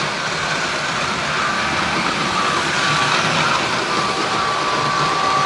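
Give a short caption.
Rapido F40PH model diesel locomotive running laps on the track, its wheels running on the rails under the steady diesel engine sound from its sound decoder.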